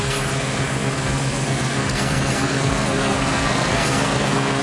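Gravely zero-turn riding mower's engine running steadily while it cuts grass, growing a little louder as it drives up and passes close by.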